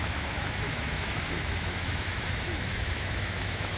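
Steady hiss of heavy rain falling, with water running across a flooded road.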